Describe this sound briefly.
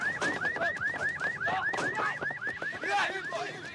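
Police car siren in a fast yelp.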